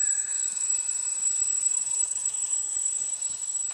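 Electric motors of a radio-controlled Junkers tri-motor model (three E-flite 10-size motors) whining steadily as it taxis on the runway. The pitch dips slightly about half a second in and then holds, and the sound grows a little fainter near the end.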